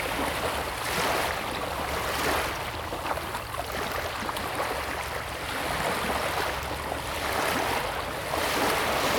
沙港村, Huxi Township - Tide and Wave
At the beach, Sound of the waves
Zoom H2n MS+XY
Penghu County, Huxi Township, 22 October 2014, ~08:00